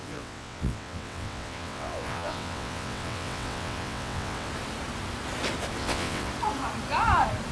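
Steady rushing outdoor background noise that slowly grows louder. Brief wordless voice sounds come about two seconds in and again, loudest, near the end, with a few sharp clicks shortly before.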